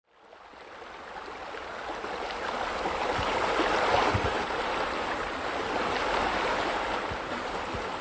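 Running water, as of a rock waterfall spilling into a swimming pool, with a steady splashing hiss. It fades in just after the start, swells toward the middle and fades out at the end.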